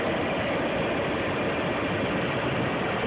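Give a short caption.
F/A-18 Hornet's twin jet engines running in afterburner, a loud, steady rushing roar.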